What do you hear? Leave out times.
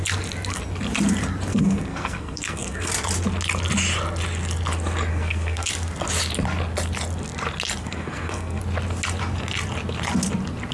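Close-miked chewing and biting of fried boiled eggs coated in spicy curry, with many short wet mouth clicks and smacks.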